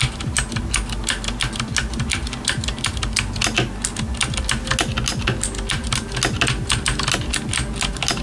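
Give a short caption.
Fnatic Rush G1 mechanical keyboard with clicky Cherry MX Blue switches and no O-rings, typed on. Each key gives a sharp click and bottoms out.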